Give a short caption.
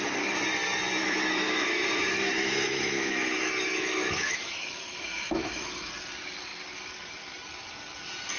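Abrasive disc cutter cutting through steel, running steadily.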